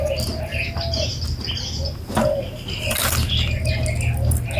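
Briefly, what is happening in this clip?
Caged spotted dove moving and flapping its wings, giving faint sharp rustles several times.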